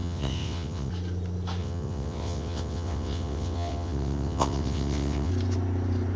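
A steady low motor hum, with a few faint clicks as a knife peels the charred skin from a roast breadfruit.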